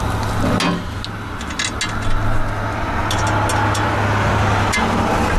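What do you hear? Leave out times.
Scattered clicks and knocks of a metal storage tray being held against the steel lockbox wall and Phillips screws being driven with a hand screwdriver.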